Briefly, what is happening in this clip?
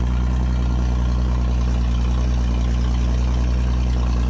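Dynahoe backhoe engine running steadily while the loader hydraulics are worked.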